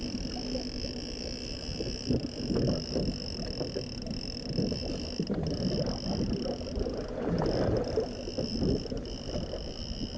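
Wind buffeting the microphone and water slapping against a boat's hull, with gusty low rumbles, over a steady high-pitched whine that drops out briefly a couple of times.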